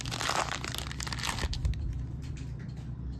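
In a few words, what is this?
card pack wrapper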